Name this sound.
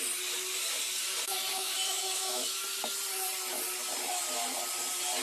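angle grinder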